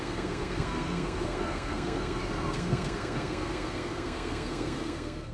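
Propane (LPG) burners of a coffee roaster burning steadily during preheat, an even rushing noise. Near the end it cuts off into a transition sound.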